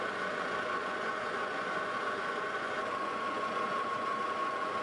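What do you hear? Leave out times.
Lodge & Shipley metal lathe running steadily while its tool takes a finishing cut along a small turned shaft.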